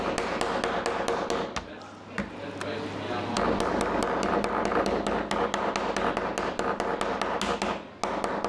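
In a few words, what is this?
meat hammer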